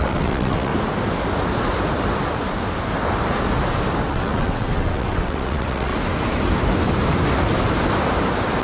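Breaking surf and wind: a steady, loud rush of storm waves, swelling a little around the middle.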